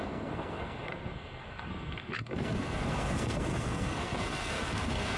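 Wind buffeting the microphone over the wash of small waves and sea water around a kayak, a steady rough rumble. There is a brief sharp knock about two and a half seconds in.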